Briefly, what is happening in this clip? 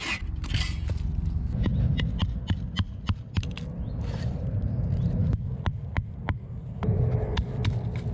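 A block of wood being worked by hand with carving tools.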